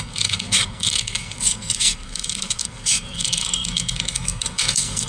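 Large steel tailor's scissors cutting through two folded layers of stiff buckram in a run of short, crisp snips, a few a second, with the sharpest ones near the end.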